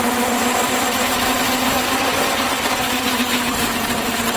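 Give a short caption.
Burrell double crank compound steam road locomotive running at speed on the road, with a rapid, steady mechanical clatter.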